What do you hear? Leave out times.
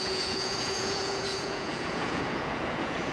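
A train rolling over sharply curved track, its wheels squealing.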